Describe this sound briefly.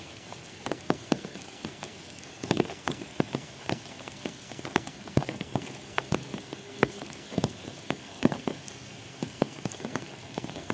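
Steady rain falling on the road and vegetation.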